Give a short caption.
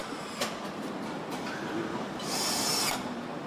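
Cordless power screwdriver driving fasteners into a car body.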